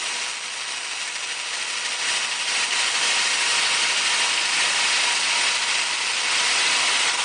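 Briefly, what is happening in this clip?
A 1/2-inch regular (non-hammer) electric drill running steadily, a 1/2-inch carbide masonry bit boring through the far shell of a hollow concrete block wall. It starts suddenly, with a steady motor whine over the scraping of the bit against the concrete.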